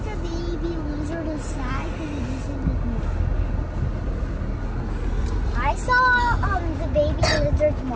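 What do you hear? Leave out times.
Low steady rumble of a Jeep Gladiator driving slowly over a rough dirt trail, heard from inside the cab, under indistinct voices.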